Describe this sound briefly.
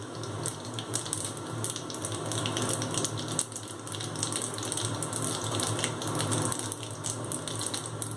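Whole spices (cumin and fennel seeds, bay leaves, dried red chillies) sizzling and crackling in hot vegetable oil in a kadai: the tempering (phoron) frying until it is ready.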